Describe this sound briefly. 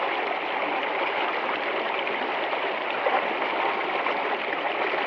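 Shallow stream running over a low rocky step in a small cascade: a steady rush of flowing water.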